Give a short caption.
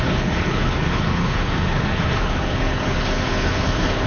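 Boat engine running steadily under way, an even drone that shifts slightly in pitch now and then.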